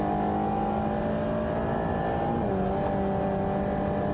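Mercedes-AMG GT Black Series' twin-turbo flat-plane-crank V8 pulling hard at full throttle, with an upshift about two and a half seconds in where the engine note drops.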